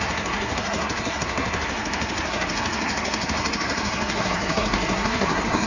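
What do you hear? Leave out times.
Hino J08E-VC 7.7-litre turbo diesel engine idling steadily on a test stand.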